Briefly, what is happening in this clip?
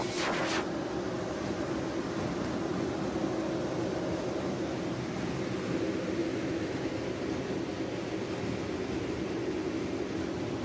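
Duct-cleaning equipment working inside sheet-metal ductwork.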